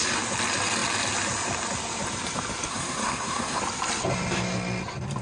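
Jura automatic coffee machine partway through its milk system cleaning cycle, pushing water and steam through the milk spout and tube with a steady hiss and trickle. It opens with a short loud burst, and a faint low pump hum comes in about three and a half seconds in.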